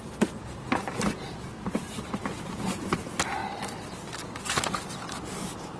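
Irregular knocks and clicks of a plastic drive-belt cover being tugged and wiggled by hand. It will not come off because one bolt is still in.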